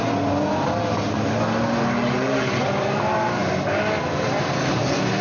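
A pack of fun-car racing cars, small hatchbacks, running together with their engines revving hard. Several engine notes overlap, rising and falling as the cars accelerate and lift off.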